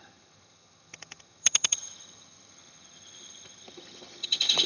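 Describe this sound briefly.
Handling noise from a phone being moved and covered.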